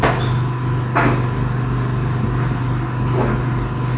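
Steady low background hum with a faint high tone above it. Over the hum come a soft click near the start, another about a second later, and a fainter one about three seconds in.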